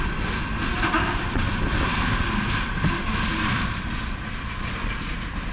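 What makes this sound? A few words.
freight train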